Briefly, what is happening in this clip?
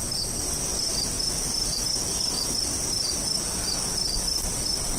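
Insects, crickets among them, chirping steadily in the background.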